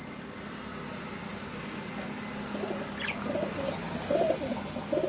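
Domestic pigeons cooing: a run of low, wavering coos that starts about halfway through and comes more often towards the end.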